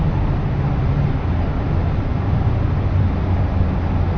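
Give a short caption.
Inside a route bus under way: steady low engine hum and road noise through the cabin.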